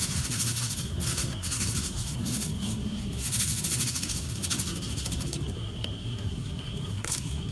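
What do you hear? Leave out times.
Steady low rumble of wind on the phone's microphone.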